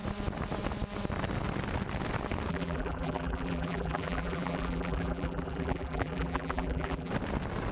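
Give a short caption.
Multirotor drone's E300 motors and propellers running in flight, heard through the camera it carries.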